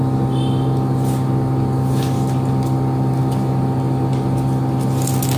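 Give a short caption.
A steady low electrical hum, with a few faint clicks and brief squeaks from plastic craft wire being handled and pulled through a knot.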